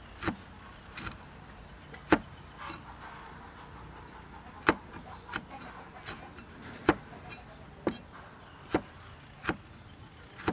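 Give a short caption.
Kitchen knife slicing red chilies on a wooden chopping board.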